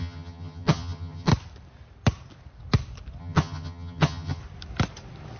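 A steady run of sharp thumps, about one every two-thirds of a second, each short and distinct.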